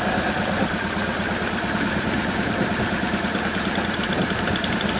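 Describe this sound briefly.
Motorcycle engine idling steadily at a low level.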